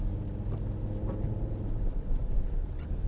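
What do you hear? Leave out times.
Car cabin road noise while driving on a wet road: a steady low rumble of engine and tyres, with a couple of faint ticks.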